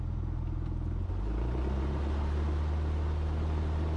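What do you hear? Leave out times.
Single-engine light airplane's piston engine and propeller droning in the cabin, the engine note shifting pitch in steps.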